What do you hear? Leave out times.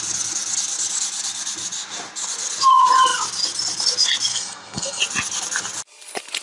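Sandpaper rubbed by hand back and forth over a steel axe head, a faint scratchy rasping that comes and goes with the strokes.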